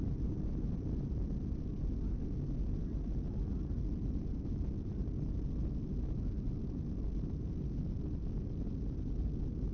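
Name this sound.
jet airliner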